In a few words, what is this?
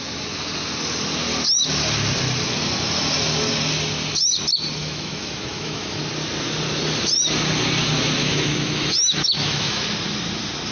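sunbird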